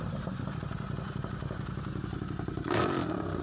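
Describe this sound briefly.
Ducati Monster 1200's L-twin engine running and being revved over and over.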